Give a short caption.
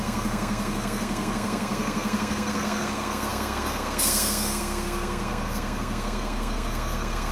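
City bus engine idling steadily at the stop.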